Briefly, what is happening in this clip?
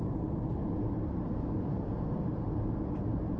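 Steady engine and airflow noise inside the cabin of a Boeing 777-200ER with Rolls-Royce Trent 892 engines during descent, with a steady low hum running through it.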